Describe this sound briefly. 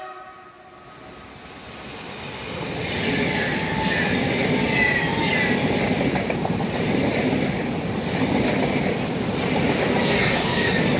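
PKP Intercity ED250 Pendolino electric train giving one horn blast.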